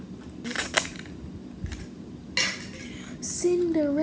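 Small plastic toy packaging being handled and opened: short bursts of crinkling and clicking, about a second in and again in the second half.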